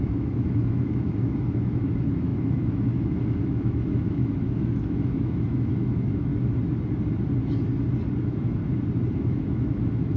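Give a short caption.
Steady low drone of a Boeing 737-800 heard from inside the passenger cabin: its CFM56 engines and the air rushing past the fuselage, with faint steady tones above the rumble.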